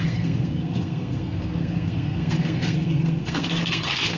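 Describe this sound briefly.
Pigeons cooing in a loft over a steady low hum.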